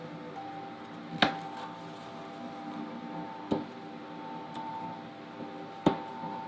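Four sharp knocks a couple of seconds apart over the steady hum of a machine.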